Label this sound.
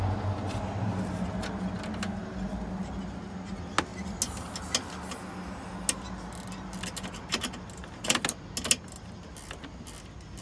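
screw tightening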